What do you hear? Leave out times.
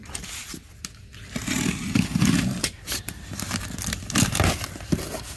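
Cardboard box being opened with a utility knife: the blade slicing through tape and cardboard, flaps rustling and tearing, with scattered sharp knocks of the box and cutter being handled.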